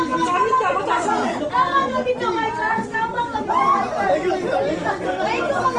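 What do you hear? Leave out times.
A crowd of many voices talking and calling out over one another, loud and without a break.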